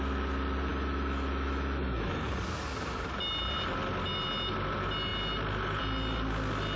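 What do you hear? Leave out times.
Forklift engine running, its speed rising and falling as it works.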